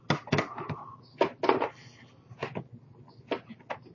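Hard plastic graded-card slabs clacking and knocking against each other and the desk as they are sorted into piles: about seven short, sharp knocks at uneven intervals.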